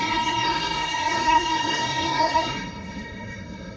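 Train horn sounding one long, steady blast that cuts off about three seconds in.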